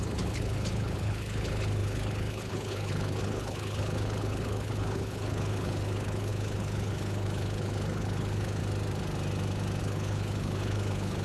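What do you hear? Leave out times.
Small single-cylinder gasoline engine of a jon boat's mud motor running at a steady speed with an even drone.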